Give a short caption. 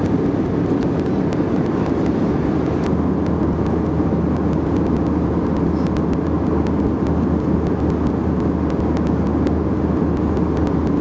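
Airliner cabin noise in cruise flight: the steady, unbroken sound of the engines and the airflow around the fuselage, heaviest in the low range.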